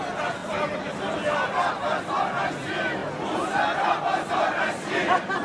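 A large crowd of protesters shouting at once, many voices overlapping into a loud, continuous din.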